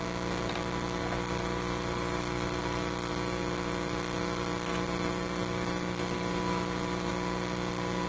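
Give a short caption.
Steady electrical mains hum with a few faint clicks scattered through it.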